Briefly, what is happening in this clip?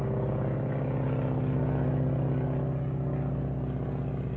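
Airplane in flight.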